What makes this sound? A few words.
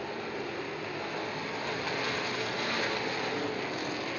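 race truck engines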